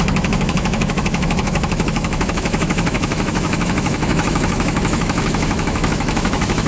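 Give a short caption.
Inboard engine of a wooden motor boat running steadily under way with a rapid, even pulse, over the rush of water along the hull.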